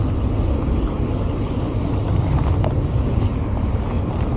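Wind buffeting the camera microphone, a steady low rumble, with one faint tick about three seconds in.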